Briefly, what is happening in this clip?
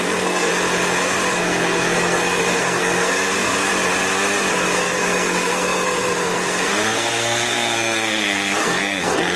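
Poulan Pro PP4218A 42cc two-stroke chainsaw being started.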